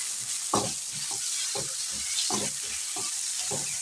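Boneless chicken pieces, onion and ginger-garlic-chilli paste sizzling in a hot frying pan with a steady hiss. A silicone spatula stirs them, pushing the pieces across the pan in short strokes roughly twice a second.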